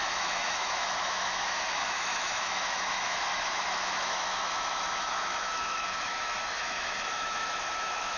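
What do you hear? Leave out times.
An electric hair dryer blowing steadily, with a constant whine in the noise.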